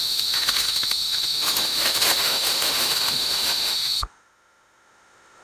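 Steady outdoor insect chorus, a continuous high-pitched trill with hiss and scattered faint clicks, cutting off abruptly a little over three and a half seconds in, then near silence.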